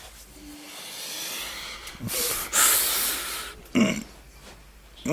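A man breathing heavily as he stirs awake in bed: loud, noisy breaths through the middle, then two short grunts with falling pitch near the end.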